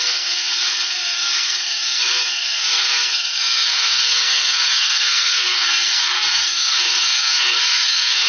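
Angle grinder with an abrasive disc grinding the steel blade of an antique billhook, the motor whining steadily under a hiss of grinding. In the second half the grinding swells louder several times as the disc bites harder into the steel.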